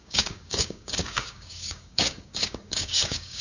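A deck of cards shuffled overhand by hand: quick rustling swishes of cards sliding against each other, about three a second.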